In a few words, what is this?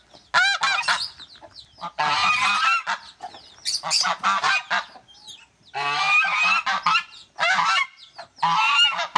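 goose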